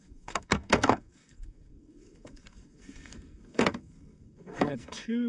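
Gear being rummaged out of a hard plastic storage tote: a few sharp knocks and rustles, three close together about a second in and single knocks near four and five seconds.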